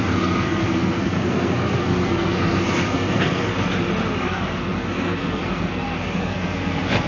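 Heavy diesel engines running steadily, a hydraulic excavator working as it digs river sand beside a tipper truck, with a few short knocks around the middle and near the end.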